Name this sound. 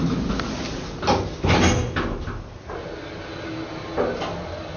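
elevator door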